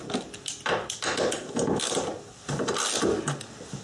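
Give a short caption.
Hand socket ratchet clicking in repeated runs with short pauses, as the 12 mm fasteners of a strut tower bar are loosened and backed out.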